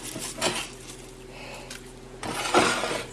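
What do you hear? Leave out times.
Light clinks and knocks of kitchenware as freeze-dried cabbage is dropped by hand into a stainless steel pot, over a faint steady hum.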